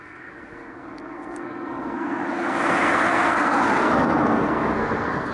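A car passing by on the road: tyre and engine noise swells to a peak about three and a half seconds in, then fades away.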